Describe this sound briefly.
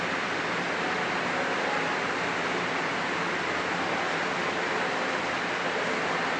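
A steady, even rushing noise, like a hiss, that holds unchanged throughout.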